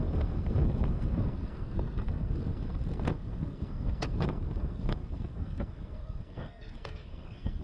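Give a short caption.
Wind buffeting the microphone of a bike-mounted camera on a road bicycle racing at speed, a steady low rumble with sharp clicks and knocks from the bike over the road a few times.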